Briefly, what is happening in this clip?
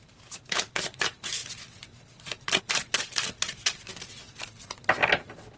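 A deck of oracle cards being shuffled by hand: a quick, irregular run of card slaps and clicks.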